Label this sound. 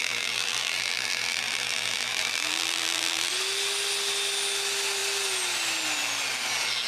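angle grinder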